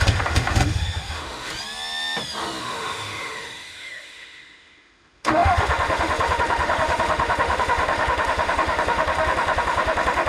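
1962 Ford F600's inline-six engine cranked over with carb cleaner sprayed into the carburetor: it fires briefly, its pitch rises, then winds down and dies away. A few seconds later the starter cranks it over again steadily, with even rapid pulses, drawing gasoline up from the tank to the carburetor.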